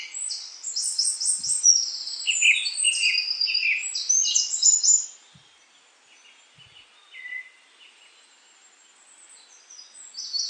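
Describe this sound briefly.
Songbirds chirping and trilling in quick, high runs of notes.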